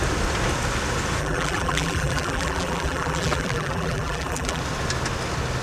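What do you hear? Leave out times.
Car driving: steady engine and road noise with a low rumble, and a few scattered light clicks.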